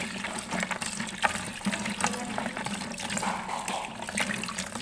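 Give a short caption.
Tap water running into a plastic tub of peeled shallots and garlic in a stainless steel sink. A hand stirs and rubs the pieces, giving a steady splashing with many small clicks and knocks.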